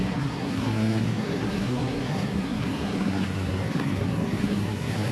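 City street traffic: a steady wash of noise with the low hum of vehicle engines running close by.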